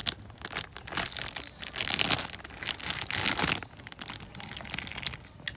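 Rustling and clicking of ingredients being handled and mixed while the lotus-stem salad is made, in irregular bursts that are loudest about one and a half to three and a half seconds in.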